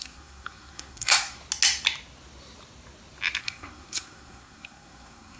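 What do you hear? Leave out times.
Snow crab leg shell cracked and snapped apart by hand. The sharp cracks come in three short clusters.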